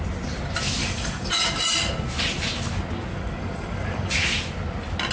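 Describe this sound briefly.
Scattered clinks and knocks of kitchen utensils against dishes, some ringing briefly.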